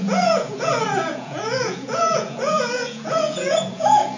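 A young Cardigan Welsh corgi whining in a continuous run of short rising-and-falling whimpers, about two to three a second.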